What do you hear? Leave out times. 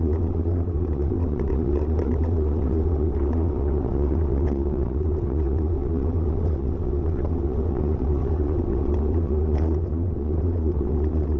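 Steady low rumble of a road bike ride picked up by a GoPro action camera riding on the bike: road and tyre vibration with wind on the microphone, and a few faint ticks scattered through.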